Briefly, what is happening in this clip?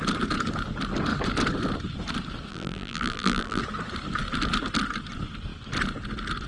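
Mountain bike rolling down a dry dirt trail covered in fallen leaves: steady wind buffeting on the microphone, tyres crunching over leaves and dirt, and frequent sharp clicks and knocks as the bike rattles over bumps, with an on-and-off high buzz.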